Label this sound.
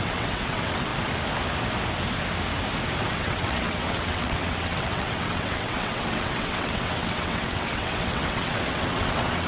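rain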